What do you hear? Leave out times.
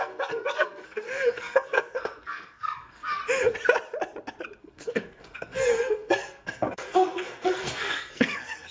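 A man laughing hard in long fits, his voice wavering up and down, with short breaks between fits.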